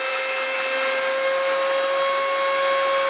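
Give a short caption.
Dremel rotary tool with a cutoff wheel, moved by a CNC machine, cutting notches into a Schlage key blank: a steady high-pitched motor whine with a grinding edge.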